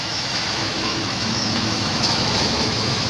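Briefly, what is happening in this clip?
A motor vehicle running: a steady rumble with hiss that slowly grows louder.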